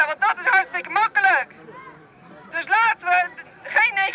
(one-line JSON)
{"title": "15O - Occupy Den Haag, Plein, speech Jessica", "date": "2011-10-15 14:00:00", "latitude": "52.08", "longitude": "4.32", "altitude": "9", "timezone": "Europe/Amsterdam"}